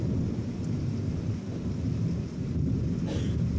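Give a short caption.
A long roll of thunder over steady rain.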